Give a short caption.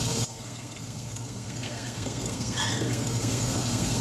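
Milled malt poured in a steady rushing stream from a plastic tub into the hot mash water of a stainless-steel brewing system, over the low hum of the recirculation pump and water running from its return arm.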